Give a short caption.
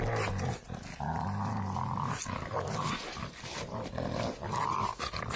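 Rottweiler play-growling as it mouths and jumps at a boy's hands: rough-housing, not aggression. The growling comes in long runs with a few brief pauses.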